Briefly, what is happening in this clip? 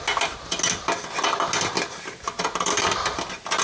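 A large drill bit twisted by hand in a freshly drilled hole in a metal chassis to deburr it: irregular small metallic scraping clicks.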